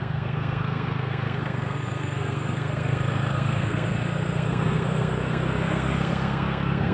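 Steady low engine drone with road noise, heard from a moving vehicle on the road, with a faint high whine through the middle.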